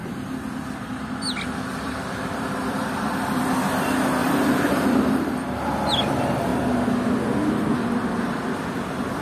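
Steady engine rumble of nearby road traffic, swelling toward the middle and staying loud. Two short high chirps from a budgerigar cut through, one about one and a half seconds in and one past halfway.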